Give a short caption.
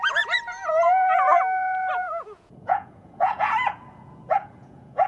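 Coyotes calling.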